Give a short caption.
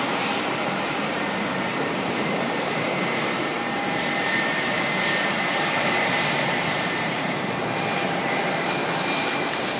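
Jet engines of a taxiing Airbus A320 at low taxi power.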